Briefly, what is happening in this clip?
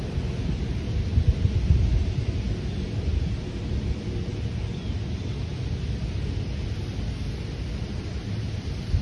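Wind buffeting the microphone with a steady low rumble.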